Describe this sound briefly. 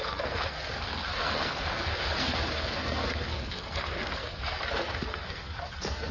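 Shallow creek water rushing and gurgling steadily, with irregular splashing as rubber boots stir through the flow.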